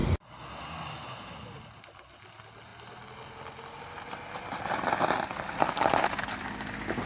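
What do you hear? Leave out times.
Lada VAZ-2104's four-cylinder engine revving as the car drives through snow, heard from beside the track.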